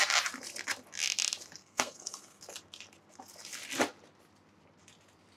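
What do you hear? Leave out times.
Packaging of a board-game terrain pack being torn open and handled: about five short bursts of tearing and rustling.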